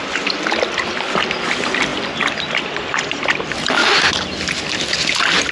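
French bulldog drinking from the lake's edge, lapping water in a run of small wet clicks and splashes, with two louder noisy bursts about three and a half and five seconds in.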